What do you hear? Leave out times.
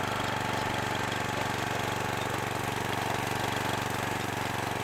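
Small single-cylinder engine of a homemade shopping-cart go-kart running steadily as the kart is driven.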